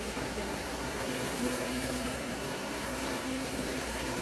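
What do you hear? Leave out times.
Taurus 3 ring saw running, its diamond-plated ring blade grinding through thick fused dichroic glass as a pendant design is carved. A steady mechanical whine whose tone wavers and shifts as the glass is pressed into the blade.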